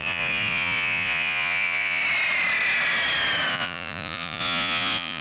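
Boeing 747 jet engines as the airliner comes in to land: a loud, steady rush of jet noise with a high whine that falls steadily in pitch.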